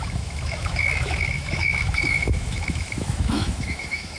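Muddy water sloshing and splashing around a man wading chest-deep while he fights a hooked fish on a bent bamboo pole, with one sharper knock about halfway through and a thin high tone that comes and goes.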